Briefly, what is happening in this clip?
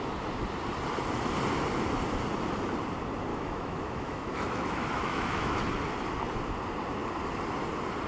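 Ocean surf breaking and washing over a rocky shore, a continuous rush with some wind on the microphone.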